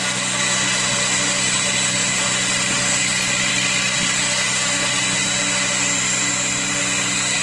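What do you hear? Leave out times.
Xcell Whiplash radio-controlled helicopter running, its rotors spinning while it hovers a few centimetres off the ground: a steady high-pitched whine over the rotor hum.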